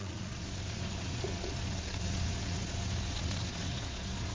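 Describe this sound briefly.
Thin strips of meat sizzling in a grill pan and being turned with metal tongs. Before that, a spoon stirs tomato sauce in a pan.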